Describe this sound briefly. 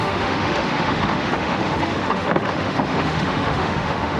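Wind rushing over a microphone held out of a moving car's window, mixed with the car's tyre and road noise on a dirt road.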